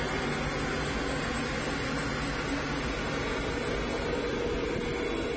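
Steady machinery running, an even mechanical noise with a constant low hum and no change in pace.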